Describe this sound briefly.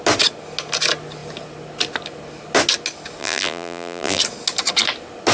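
Claw hammer tapping a 3/16-inch steel punch set in the screw holes of a linear-rail roller block, marking hole locations in the wood below: a series of sharp metallic taps, often two or three in quick succession.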